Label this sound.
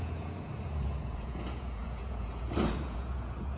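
traffic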